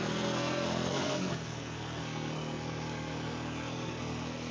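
ATV engine revving hard under load, rising in pitch for about a second and a half, then easing back to steady running. The load comes from climbing a steep grassy hill.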